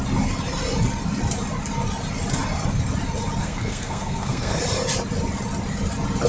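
Steady low rumble of engine and tyres heard from inside a vehicle's cab while driving on a wet highway in rain.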